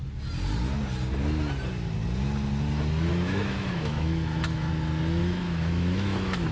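Side-by-side UTV engine revving up and down several times under throttle, held steady for a stretch in the middle, as the machine works up a steep climb during a strap recovery. Two sharp clicks in the second half.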